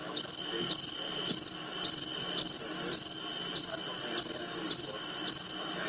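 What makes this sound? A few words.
insects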